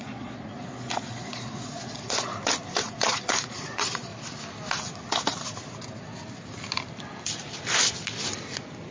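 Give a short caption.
Hands gathering loose potting soil mixed with dry leaf bits from a tiled floor and adding it to a plastic plant pot.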